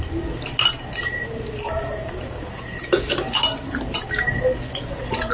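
Spoons and forks clinking against soup bowls and plates while eating: a scatter of light, irregular clinks, the sharpest about half a second in.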